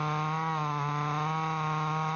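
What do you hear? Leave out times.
Stihl 020 AV Super two-stroke chainsaw running at full throttle through cuts.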